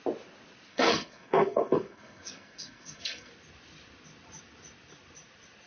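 Indoor handling noises: a brief rustle about a second in, then three sharp knocks in quick succession, followed by faint scattered ticks.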